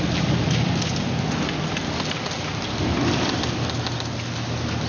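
Airsoft gunfire: many irregular sharp clicks and a patter of BBs striking wooden pallet walls, over a steady low hum.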